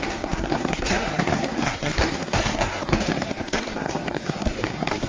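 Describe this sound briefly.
Firecrackers going off on the ground in a dense, rapid string of bangs and crackles with no pause, loud throughout.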